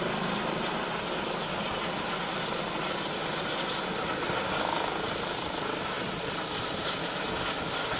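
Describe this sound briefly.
Air-rescue helicopter lifting off and climbing away overhead: the steady noise of its turbine engines and rotor.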